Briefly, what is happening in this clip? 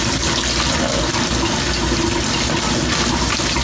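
Kitchen faucet running steadily into a stainless steel sink, the stream splashing over a child's head as shampoo is rinsed out of his hair. It grows briefly louder now and then.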